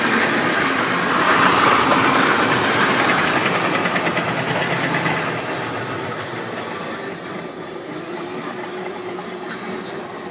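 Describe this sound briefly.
Model railway trains running round the layout, small motors whirring and wheels rattling along the track.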